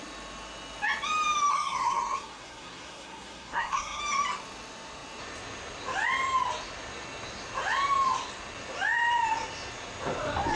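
Domestic tabby cat meowing at a closed door, five times: two long calls, then three shorter ones that rise and fall in pitch.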